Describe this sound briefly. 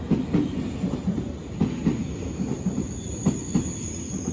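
A train rolling through the station, its wheels clattering rapidly over rail joints and points with a heavy rumble.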